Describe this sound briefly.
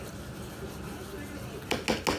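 Table knife tapping and clinking against a dish while tuna salad is scooped for sandwiches.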